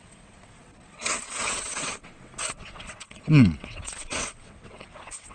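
Cold soba noodles being slurped in several loud, noisy slurps, with a short falling hum between them.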